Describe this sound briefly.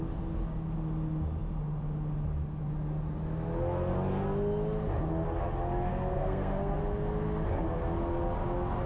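Catless, tuned Audi S3's turbocharged four-cylinder heard from inside the cabin.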